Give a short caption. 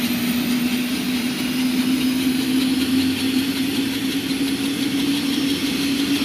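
Helicopter turbine engine and main rotor running on the ground, the turbine's high whine rising slowly and steadily in pitch as it spools up toward takeoff.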